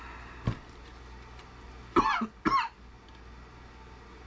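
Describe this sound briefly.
Pliers and hand work on a CB radio: clicks, taps and knocks of plastic knobs and the metal chassis as the knobs are pulled off and the radio is handled.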